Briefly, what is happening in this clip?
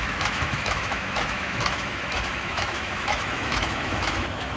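Model freight train of timber wagons rolling along the layout's track.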